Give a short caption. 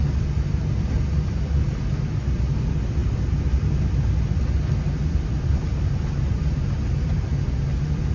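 Steady low rumble heard inside an Airbus A320 cockpit: the aircraft's engine and running noise, even throughout with no distinct events.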